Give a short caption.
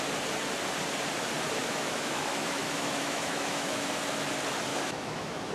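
Steady hiss of circulating water and pumps from the reptile tanks, with a low steady hum underneath.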